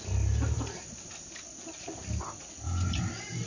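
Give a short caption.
Chickens clucking faintly in short, low calls, with a few sharp clicks between them.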